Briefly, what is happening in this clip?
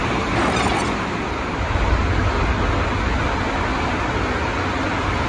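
Heavy rain pouring down steadily, an even hiss of rain on windows and a glass canopy roof.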